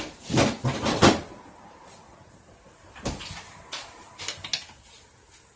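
Kitchen clatter: a quick run of loud knocks and bangs in the first second and a half, a single knock about three seconds in, then a few light taps near the end, of the kind made by cupboard doors and utensils being handled.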